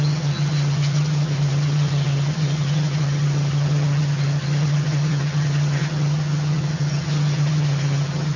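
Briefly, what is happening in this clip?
A steady low electrical hum, a single unwavering tone, with a few faint short high chirps and light ticks over it.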